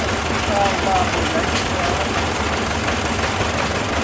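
A stationary engine running steadily with a low rumble, with people's voices over it.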